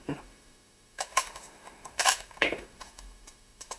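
A scattering of faint, sharp clicks and taps, about half a dozen, from small plastic and metal parts of a Nokia 3330 being handled as the phone is taken apart.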